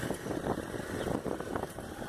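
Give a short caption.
Wind buffeting a phone's microphone on a moving motorcycle, with the motorcycle's engine running underneath.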